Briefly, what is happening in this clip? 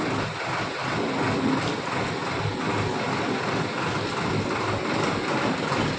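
Tractor engine running steadily, driving the tractor-mounted hydraulic crane as it raises a utility pole upright.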